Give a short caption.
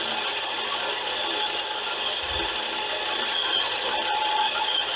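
Benchtop band saw running and cutting through the protruding end of a wooden mallet's handle and wedge: a steady machine hum with the blade rasping through the wood.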